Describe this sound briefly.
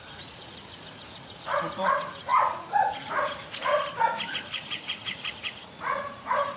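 A Belgian Malinois puppy giving a series of short, rapid barks in two bursts, with a bird trilling and chattering in the background.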